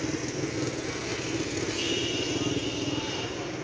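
Busy street traffic: motor vehicle and motorcycle engines running as a steady noise, with a thin high tone held for about a second and a half past the middle.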